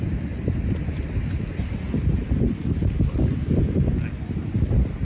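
Wind buffeting the microphone: a loud, irregular low rumble that rises and falls in gusts.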